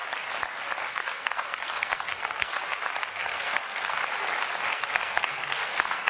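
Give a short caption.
Audience applauding, the clapping building steadily louder.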